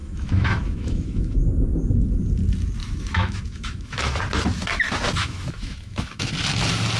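A large cardboard box holding a heavy steel electrical enclosure being tipped and shifted about: low rumbling and scraping of the cardboard, with several sharp knocks. Near the end comes a rustle of plastic wrapping as the cabinet is uncovered.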